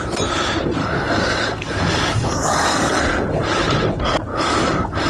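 Heavy breathing close to the microphone, in uneven swells, with a sharp click right at the start and another just after.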